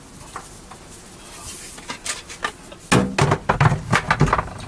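Kitchen handling noise: a quick run of knocks and clatters about three seconds in, lasting about a second and a half, as a seasoning container and other kitchen items are handled and put down.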